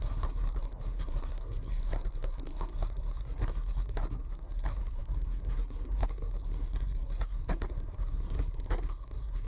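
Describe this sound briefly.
Wind buffeting the microphone of a camera on a bicycle riding along a road, a heavy, steady rumble with tyre and road noise, broken by scattered short clicks and knocks.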